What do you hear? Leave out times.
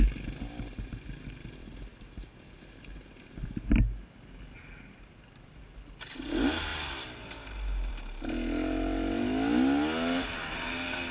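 Dirt bike engine heard from the rider's helmet, revving in repeated bursts that rise in pitch as it climbs the trail, over a low rumble of wind on the microphone.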